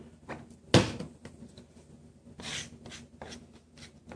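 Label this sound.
glue spreading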